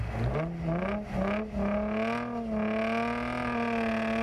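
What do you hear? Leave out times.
Nissan 350Z's VQ35DE 3.5-litre V6 exhaust heard at the tailpipe, the engine repeatedly revving up and falling back. The engine has just had its valve stem seals replaced and no longer smokes.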